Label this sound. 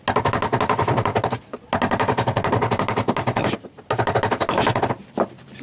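carving chisel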